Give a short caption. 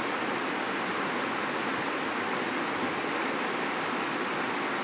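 Shallow river rushing over a stony bed in a riffle: a steady, unbroken rush of water.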